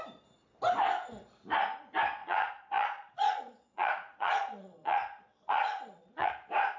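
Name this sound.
dog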